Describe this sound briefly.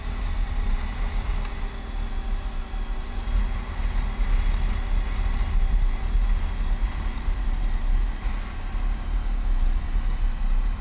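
Can-Am ATV engine running under way on a gravel road, with heavy low rumble from the ride.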